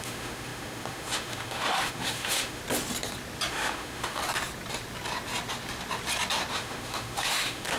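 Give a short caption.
Paper and card pages being handled, shuffled and stacked onto a journal's binding, with irregular rustles, light taps and clicks.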